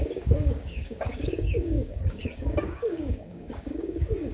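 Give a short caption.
Pigeons cooing.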